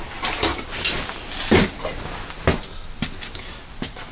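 Footsteps on a garage floor, a handful of light, irregular thuds and taps, the clearest about one and nearly two seconds in.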